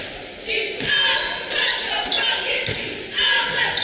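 Basketball being dribbled on a hardwood gym floor, heard faintly, with distant voices in the gym.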